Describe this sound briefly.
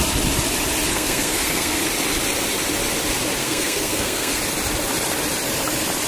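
Paddlewheel aerators churning shrimp-pond water: a steady rushing splash with a low motor hum underneath.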